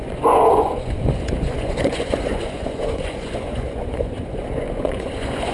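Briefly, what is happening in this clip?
Yeti mountain bike rolling fast down a dirt singletrack: tyre roar on earth and stones mixed with wind rumbling on the chest-mounted microphone, with occasional sharp knocks from the bike.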